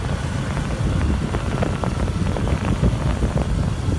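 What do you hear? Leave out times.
Motorcycle engine running on the move, with wind buffeting the microphone.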